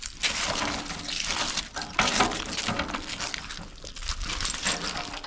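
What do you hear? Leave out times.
Water pouring and splashing.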